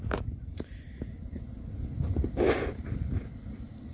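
Close handling noise with a few small clicks over a low rumble, and one short breath-like rush of noise near the middle. The chainsaw is not running.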